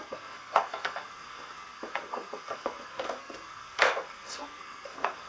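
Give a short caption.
Plastic clicks and knocks from a Nina Ottosson Dog Twister puzzle toy as a dog works at its sliders and compartments. The clicks come irregularly.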